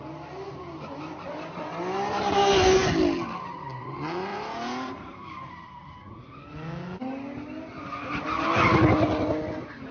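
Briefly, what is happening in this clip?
Cars doing donuts in turn: engines revving up and down over and over while the rear tyres squeal and skid.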